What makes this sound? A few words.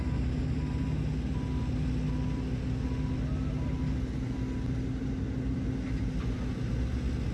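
motor grader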